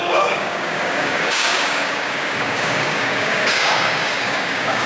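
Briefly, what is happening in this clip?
Indistinct voices in a large, echoing room, with a few short, sharp noises scattered through.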